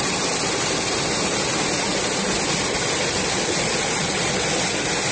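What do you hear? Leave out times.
Small waterfall cascading over boulders in a rocky stream: a steady, full rush of falling water.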